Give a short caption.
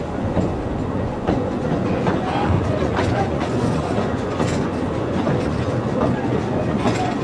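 Narrow-gauge steam train carriage running along the line, a steady rumble with regular clicks of the wheels over rail joints.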